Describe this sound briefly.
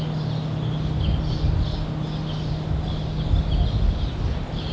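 Birds chirping in many short, quick calls over a steady low hum.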